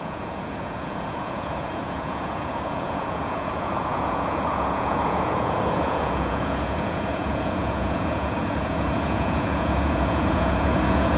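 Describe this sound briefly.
Diesel-hauled freight train approaching: the locomotive's engine drone grows steadily louder, with wheel and rail noise building as it nears.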